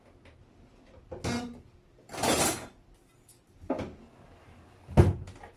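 Kitchen handling sounds at a wooden worktop: a rustle, a longer brushing scrape, then two knocks, the second, a little after four and a half seconds in, the sharpest and loudest.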